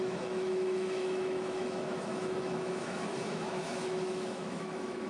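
Jet airliner's turbofan engines running in flight, a steady loud roar with a droning tone that fades out about four and a half seconds in.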